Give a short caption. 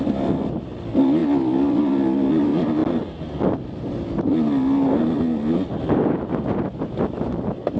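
KTM 150 SX two-stroke dirt bike engine, ridden hard, its pitch rising and falling again and again as the throttle is opened and closed. Short knocks and clatter from the bike run through it.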